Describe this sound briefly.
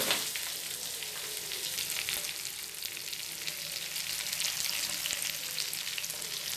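Semolina-coated milkfish pieces shallow-frying in hot oil on a flat pan.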